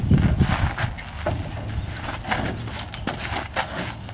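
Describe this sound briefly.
A Percheron draft horse's hooves thudding and knocking irregularly on the trailer floor as it shifts, backs out and steps back in.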